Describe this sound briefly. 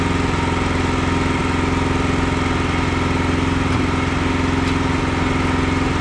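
Wood-Mizer LX55 portable bandsaw mill's engine running steadily at a constant speed, with the blade not yet in the log.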